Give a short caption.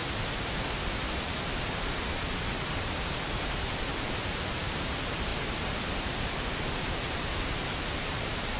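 Steady hiss of recording noise, brighter at the high end, with no other sound over it.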